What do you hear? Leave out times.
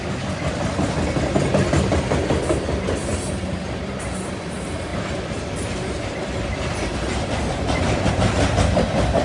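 Freight train tank cars rolling past on straight track: steel wheels rumbling and clattering, with clicks from the wheels on the rails.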